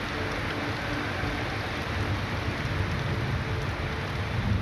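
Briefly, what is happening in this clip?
Heavy rain pouring steadily.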